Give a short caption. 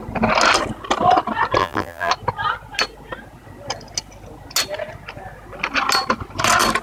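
Kick scooter on concrete pavement: scattered clicks and knocks of its wheels and deck.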